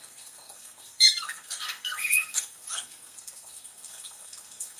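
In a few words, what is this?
parrot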